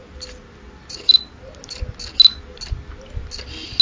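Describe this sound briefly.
A Fujifilm X-Pro1 with an XF 35mm f/1.4 lens, autofocus triggered again and again: four short clicks, each with a brief high beep, and a faint hum between them.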